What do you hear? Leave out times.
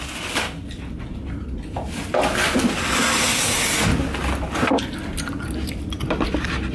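Unpacking a boxed flat-pack desk: knocks, clatter and rustling of parts and packaging being handled.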